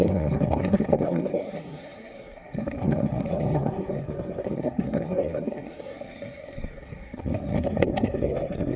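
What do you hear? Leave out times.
Scuba regulator exhaust bubbles heard underwater.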